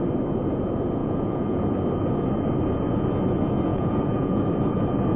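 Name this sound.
jet engine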